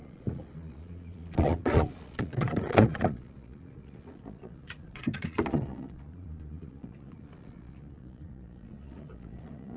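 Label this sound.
boat gear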